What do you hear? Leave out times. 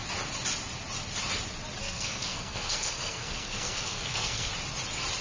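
Heavy hailstorm: a steady hiss of downpour with many sharp ticks of hailstones striking hard surfaces.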